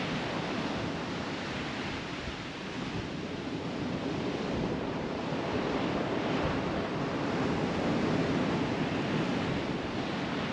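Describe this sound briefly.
Heavy North Sea surf breaking on a sand beach in a gale, each big swell crashing with a rush of water, with strong wind buffeting the microphone.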